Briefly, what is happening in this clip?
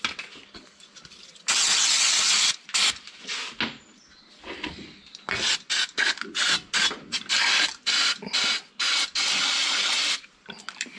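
Bench work on a starter motor's small metal parts.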